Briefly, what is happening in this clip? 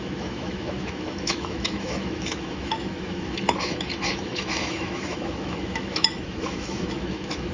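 Wooden chopsticks clicking and scraping against a ceramic bowl as food is stirred and picked up, in scattered sharp taps, with chewing and eating noises between them. A steady low hum runs underneath.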